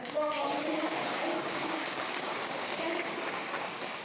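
Audience applauding: a dense, steady clapping that starts abruptly and stays loud throughout, with a few faint voices under it.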